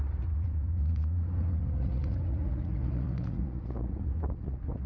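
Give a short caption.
Elevated train passing on the steel El structure overhead.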